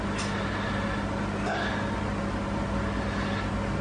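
Steady low hum of a running appliance, with a couple of faint light ticks, one about half a second in and one nearly two seconds in.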